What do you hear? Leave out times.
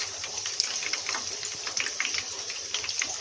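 Hot cooking oil sizzling and crackling steadily around breaded chicken katsu cutlets deep-frying in a pan.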